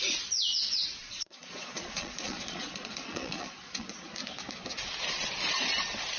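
A bird calls several times in short, falling whistles. After a sudden cut about one and a half seconds in, a wood campfire crackles with many scattered pops and snaps.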